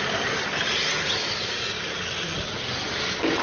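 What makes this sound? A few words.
RC car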